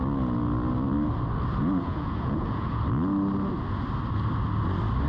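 Kawasaki KX450 single-cylinder four-stroke motocross engine revving up and dropping off again and again as the throttle is worked, heard close up from the rider's helmet over a steady rushing noise.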